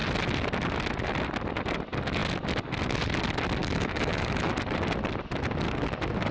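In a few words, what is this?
wind noise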